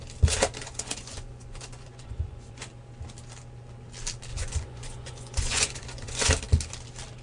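Rustling, crinkling and tearing of trading card pack wrappers and card handling, in short scattered bursts with a few clicks, over a low steady hum.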